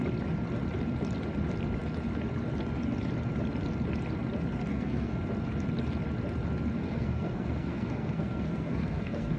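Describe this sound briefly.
GE dishwasher running mid-cycle: water spraying and sloshing steadily inside the tub over the hum of the wash pump, with a thin steady whine.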